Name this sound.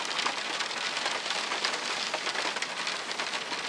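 rain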